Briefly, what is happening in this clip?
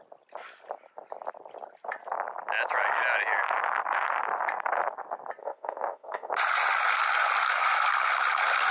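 Water rushing and churning past a small pontoon boat under way, with its wake splashing at the stern.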